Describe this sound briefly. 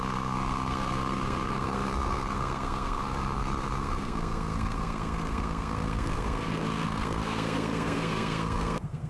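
2023 Honda Grom's 124 cc single-cylinder engine under way.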